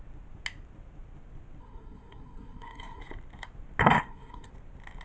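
Plastic DVD case being opened and handled: scattered small clicks, with one louder clack about three and a half seconds in.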